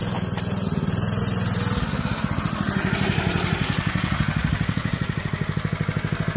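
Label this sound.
mini bike engine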